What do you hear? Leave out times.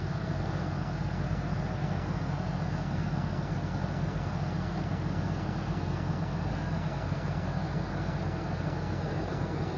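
Engine running steadily in a boat's engine room, a loud drone of steady low tones.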